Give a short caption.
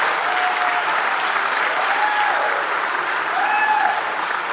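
Large audience applauding and cheering.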